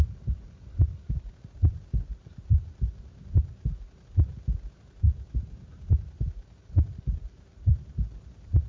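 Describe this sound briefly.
A human heart beating at rest, each beat a pair of low thumps (lub-dub) repeating in a steady, even rhythm.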